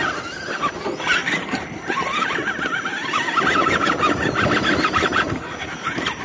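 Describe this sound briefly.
Axial Wraith RC rock crawler's electric motor and gears whining as it climbs a dirt ledge, the whine rising and falling in pitch with the throttle.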